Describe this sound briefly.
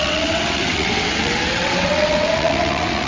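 An MP14 rubber-tyred metro train accelerating.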